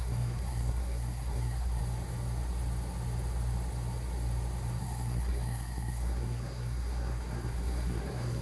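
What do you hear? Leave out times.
1980s central air conditioner running with R-22 refrigerant: a steady low compressor hum with a hiss of refrigerant and air coming through the wall vent.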